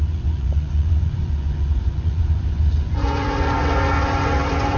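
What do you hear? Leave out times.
Approaching locomotive sounding its multi-note air horn for a grade crossing.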